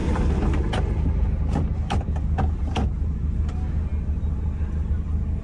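A car engine running with a steady low rumble. About half a second in, a handful of sharp, unevenly spaced clicks and knocks come from inside the car over about two seconds, typical of handling the gear lever and controls.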